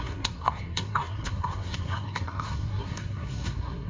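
Close-up crunching and chewing of raw cucumber: a run of irregular crisp crunches as it is bitten and chewed, over a steady low hum.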